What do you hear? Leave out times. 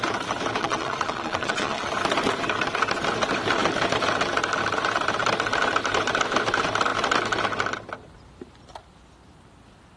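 Electric motor and gearbox of a scale RC truck whirring steadily as it drives over gravel, heard from a camera mounted on the truck.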